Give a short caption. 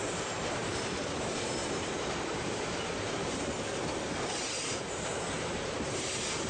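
Coal-loaded hopper wagons of a long Babaranjang coal train rolling past slowly: a steady rumble and clatter of wheels on rail.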